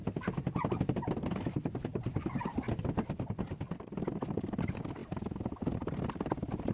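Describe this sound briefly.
Hammer blows chipping old concrete and render off a hollow-block wall, a fast, irregular run of knocks with rubble clattering down.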